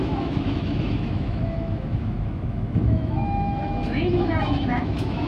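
Mitsubishi elevator car travelling upward, heard from inside the car as a steady low rumble of the moving car.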